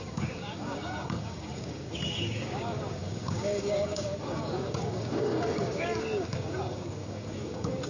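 Volleyball being struck by hand during a rally: sharp smacks of palm on ball, roughly one a second, over the chatter and shouts of spectators, with a louder burst of shouting about five seconds in.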